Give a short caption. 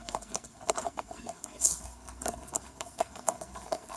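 Rabbits munching a head of cabbage: many quick, irregular crunching clicks as they bite and tear the crisp leaves.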